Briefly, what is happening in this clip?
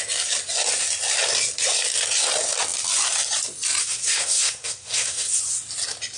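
Ribbon loops of a large bow being fluffed and pulled into place by hand: an irregular crinkling rustle of glitter and striped fabric ribbon.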